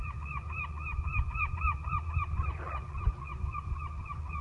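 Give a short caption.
Gull giving a long call.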